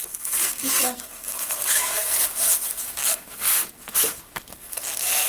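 Box cutter blade sawing through white foam board along a traced circle: repeated short scraping strokes, about two or three a second.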